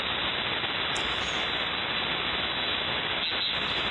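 Steady hiss of HF band noise from a software-defined radio receiver tuned to the 75-metre band with no station transmitting, the dead air between two operators' overs. The hiss is even and dull, with its treble cut off sharply by the receiver's filter.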